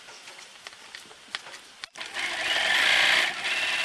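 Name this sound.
sewing machine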